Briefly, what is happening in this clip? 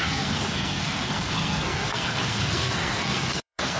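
Milk pouring in a thin stream into a hot frying pan of shrimp in spicy sauce, the sauce sizzling and crackling.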